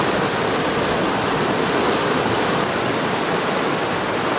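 Fast mountain stream rushing over rocks in whitewater rapids: a steady, even rush of water.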